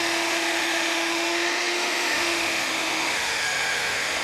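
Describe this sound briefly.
Benchtop table saw switched on.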